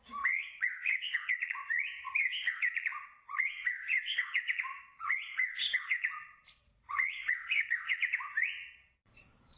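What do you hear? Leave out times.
White-rumped shama (murai batu) singing: fast runs of varied, quickly changing whistled and chattering notes in repeated bouts.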